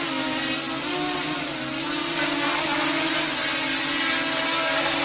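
OFM Swift TR260 tilt-rotor racing quadcopter hovering, its four brushless motors and propellers giving a steady, loud whine whose pitch wavers slightly as the throttle is worked.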